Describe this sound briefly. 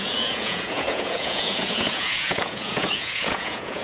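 R/C monster trucks racing on concrete: motors whining and tyres rolling on the pavement, with several sharp knocks as the trucks hit the ramps in the lane.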